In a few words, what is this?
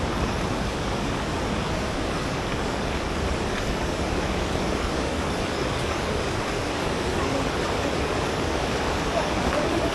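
river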